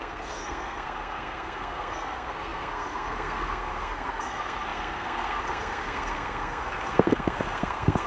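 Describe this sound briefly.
A fire department aerial ladder truck's diesel engine running steadily as the truck manoeuvres at low speed.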